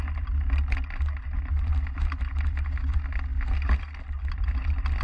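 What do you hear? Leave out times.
Mountain bike ridden over a rough dirt track: a steady low wind rumble on the microphone, under tyre noise and a constant clatter of small rattles and knocks from the bike over bumps.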